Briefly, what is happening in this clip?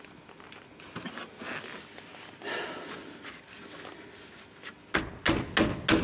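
A spanner turning out a brake caliper bolt.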